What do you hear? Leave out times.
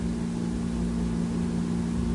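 An engine idling steadily, giving a constant low hum that does not change.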